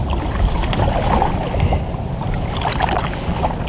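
Kayak being paddled: water splashing and lapping around the hull, with a few soft paddle splashes over a low steady rumble.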